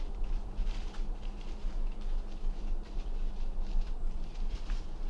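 Irregular rustling crackles, like something moving through dry leaves and brush, over a steady low rumble.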